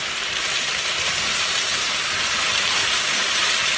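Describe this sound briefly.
Ravioli, vegetables and cherry tomatoes sizzling steadily in a hot frying pan.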